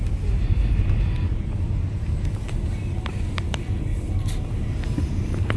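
Low, steady rumble inside a Jeep's cabin, with a few faint clicks and taps as a plush toy bird is handled.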